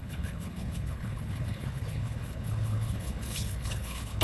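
A paintbrush scrubbing in quick, repeated scratchy strokes over the ridged surface of a cement planter, over a steady low rumble. There is a sharp click near the end.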